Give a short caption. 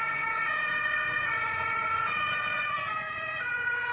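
Police car sirens sounding, steady tones that switch back and forth between pitches in steps, with more than one siren overlapping, as in a German two-tone siren.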